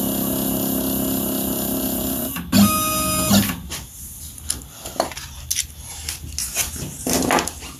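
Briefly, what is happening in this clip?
CNC stepper motors whine in steady tones as the gantry moves, with a few scattered clicks.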